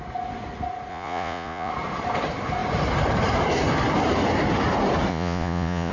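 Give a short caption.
Level-crossing alarm ringing in steady repeated dings while a two-car 521 series electric train approaches and runs past.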